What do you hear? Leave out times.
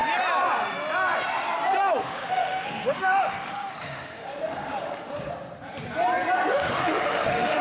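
Basketball dribbled on a hardwood gym floor, with many short sneaker squeaks as players cut and stop, and spectators' voices echoing in a large gym.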